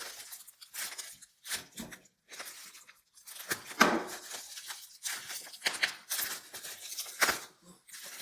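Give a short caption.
Bubble wrap crinkling and rustling as it is pulled and torn open around a plastic-cased silver bar, in irregular short rustles with brief quiet gaps.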